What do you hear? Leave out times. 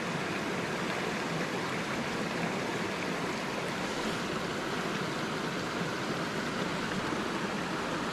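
A small trout stream running over rocks close by: a steady rush of flowing water.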